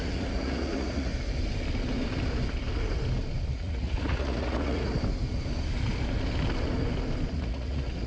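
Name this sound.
mountain bike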